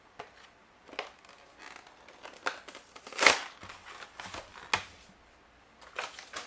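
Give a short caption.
A Hot Wheels blister pack being opened by hand.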